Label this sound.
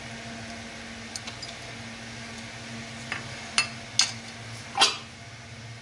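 cooking pot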